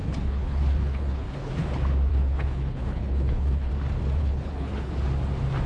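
Outboard motors of a World Cat 325CC catamaran running with a steady low drone as the boat trolls, with wake water rushing behind the stern and wind buffeting the microphone.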